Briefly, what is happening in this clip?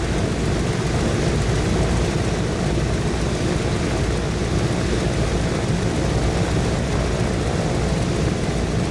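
Four Wright R-1820 Cyclone nine-cylinder radial engines of a B-17 bomber running together at idle, a steady, unchanging rumble.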